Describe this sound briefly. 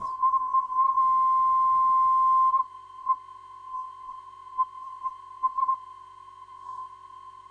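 Steady 1 kHz reference test tone picked up by a Behringer C-1 condenser microphone.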